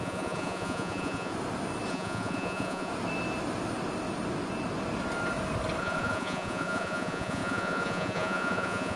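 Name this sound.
backup alarm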